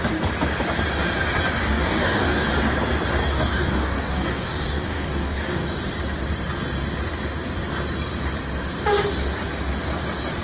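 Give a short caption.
Freight cars of a mixed freight train rolling past at close range: a steady rumble of steel wheels with clickety-clack over rail joints.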